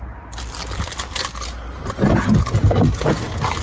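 Crinkling and rustling of a plastic bag and plastic funnel being handled, with irregular clicks and rubs that grow louder and busier about halfway through.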